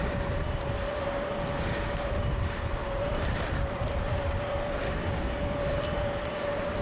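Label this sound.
e-bike motor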